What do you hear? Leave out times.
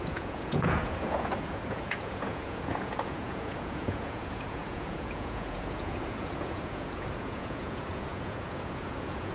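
Gravity-fed rainwater shower running, water spraying and splattering onto a flagstone floor in a steady hiss.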